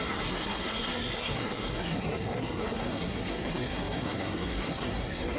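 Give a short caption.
Hyundai crawler excavators working in a stone quarry.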